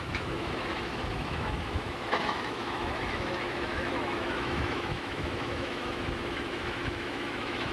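Freight train switching: a diesel locomotive runs steadily with a constant hum and low rumble, with a few short knocks from the rail cars.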